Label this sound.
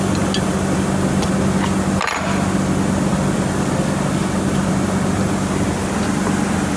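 hand tools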